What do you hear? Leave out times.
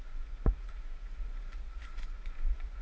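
Mountain bike descending a rough trail with a camera on the rider: a steady low wind rumble, many scattered rattles and knocks from the bike over bumps, and a faint steady high buzz.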